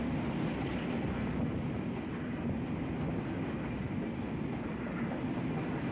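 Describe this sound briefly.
Loaded container flat wagons of a freight train rolling past close by, a loud, dense rumble of steel wheels on the rails.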